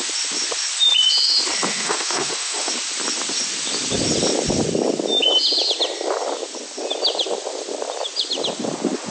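Small birds chirping outdoors, short quick trills repeated every second or two, over faint irregular lower noises. A thin steady high tone fades out about halfway through.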